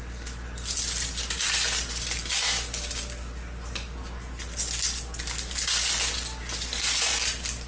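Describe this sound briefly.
Foil trading-card pack wrappers crinkling and tearing as packs are opened and the cards handled.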